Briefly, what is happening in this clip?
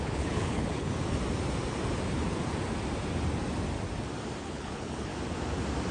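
Sea waves surging and foaming in a narrow rock cleft: a steady rushing noise that slowly swells and eases.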